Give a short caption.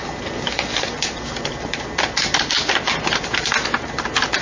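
A plastic spice bag crinkling and being tapped as ground cinnamon is poured from it into a glass mason jar.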